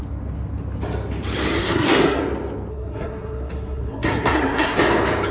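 Steel framing work: two short bouts of scraping, rattling metal with a few clicks, as light-gauge steel studs are handled and fitted into their track, over a steady low hum.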